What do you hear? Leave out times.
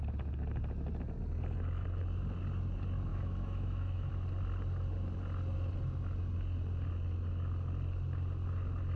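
Outboard motor of a small inflatable boat running steadily under way, over a constant rush of wind and water.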